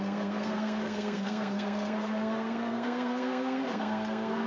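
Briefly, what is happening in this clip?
Citroën C2 R2 Max rally car's engine, heard from inside the cabin, run hard at high revs at full stage pace.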